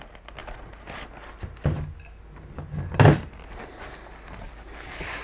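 Two dull thunks about a second apart, the second louder, as dinner plates and their packaging are handled and set down, with light rustling near the end.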